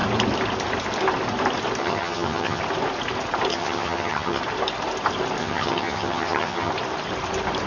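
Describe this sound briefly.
Heavy summer rain falling steadily: an even hiss of rain thick with small drop ticks.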